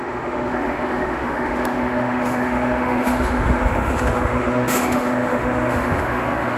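Engine and propeller of a distant powered paraglider (paramotor) humming at a steady pitch, slowly growing louder as it flies.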